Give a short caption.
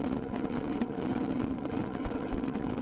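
A vehicle engine running steadily at a constant speed, a continuous hum with noise under it and no change in pitch.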